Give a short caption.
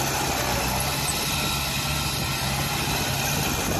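Komatsu D20P crawler dozer's diesel engine working under load as the dozer pushes a dump truck stuck in deep soil.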